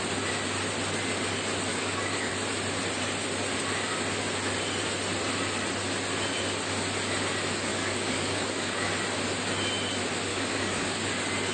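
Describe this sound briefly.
Seed-cleaning machinery in a seed processing plant running: a steady, even rushing noise with a low hum underneath.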